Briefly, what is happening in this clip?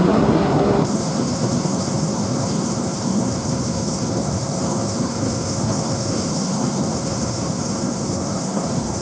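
Steady rush of the Kamo River in flood, its muddy floodwater churning into whitewater after a heavy downpour.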